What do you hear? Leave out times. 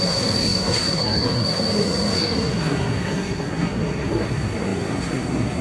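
Freight train tank cars rolling across a steel railroad trestle: a steady rumble of wheels on the bridge, with several high-pitched wheel squeals that come and go.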